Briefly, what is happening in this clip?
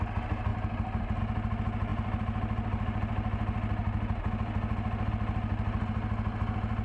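Bajaj Pulsar N250's single-cylinder engine idling steadily.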